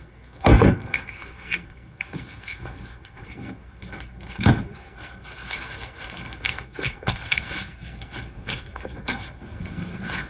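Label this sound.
tabletop handling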